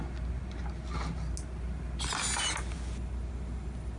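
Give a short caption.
Handling noise over a steady low hum.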